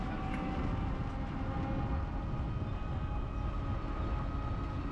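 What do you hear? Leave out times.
Electric rickshaw (toto) driving along a road.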